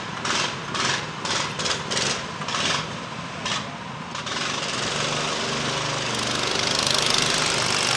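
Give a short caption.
Go-kart engines running as karts drive around the track.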